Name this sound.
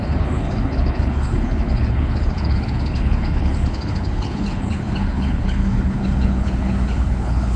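traffic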